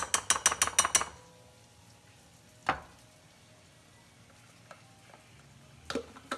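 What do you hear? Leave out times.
Metal spoon clinking and scraping against a stainless steel bowl and a marble mortar as crushed garlic is scraped into melted butter and stirred.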